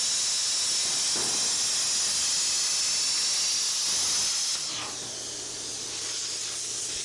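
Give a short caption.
A power cutting tool running continuously as it cuts through sheet metal, a loud steady hiss.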